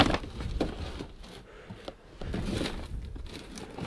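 Cardboard and paper rustling and crumpling in short, irregular bursts as gloved hands rummage through a cardboard box.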